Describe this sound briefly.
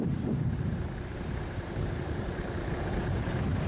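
Surf breaking on the beach, with wind buffeting the microphone.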